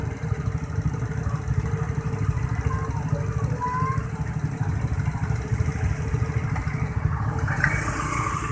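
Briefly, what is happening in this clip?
Motorcycle engines idling together in a queue, a steady low rumble.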